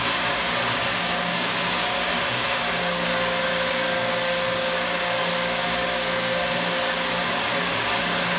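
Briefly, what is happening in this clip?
CNC mill roughing a small badge pin with a quarter-inch end mill at about 10,000 RPM. It makes a steady hissing rush over a steady whine, and a lower hum drops out and comes back a few times as the cutter's engagement changes.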